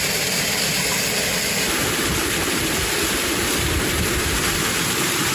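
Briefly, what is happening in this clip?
Steady rushing of a waterfall and stream.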